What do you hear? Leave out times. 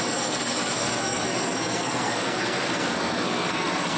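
Two NOHAB MY-class diesel locomotives, with two-stroke EMD engines, working hard at the head of a loaded timber train.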